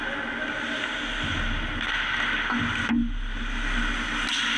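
Ice hockey play: several sharp clacks of sticks and puck, the loudest about three seconds in, over a steady rink hum.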